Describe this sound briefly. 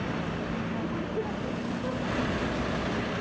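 A fire engine's diesel engine running steadily at idle, mixed with street noise.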